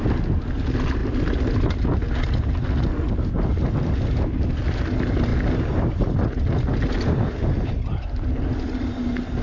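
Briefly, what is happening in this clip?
Riding noise from a mountain bike rolling down a dirt flow trail: wind rushing over the microphone, tyres on dirt, and frequent rattles and knocks from the bike.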